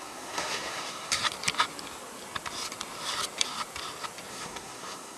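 Handling noise close to the microphone: soft rustling with a cluster of sharp clicks about a second to three and a half seconds in, over faint steady hiss.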